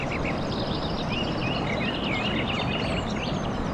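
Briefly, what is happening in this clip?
Several birds chirping and trilling over a steady rush of flowing river water.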